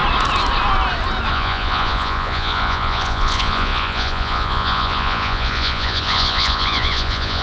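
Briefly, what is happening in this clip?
A large flock of birds calling all at once.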